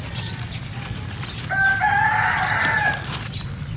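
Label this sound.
rooster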